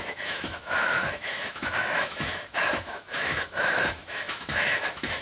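A woman breathing hard from exertion, a noisy breath about once a second, mid-way through a set of crab kicks.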